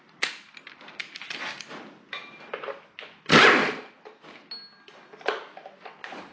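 Hand tools clicking and clinking against metal as bolts are worked loose on a Toyota 1UZ-FE V8's front covers, with a louder clatter about three seconds in.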